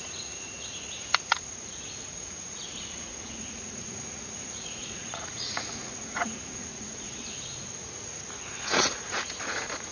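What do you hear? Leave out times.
Steady high-pitched drone of an insect chorus in summer woodland.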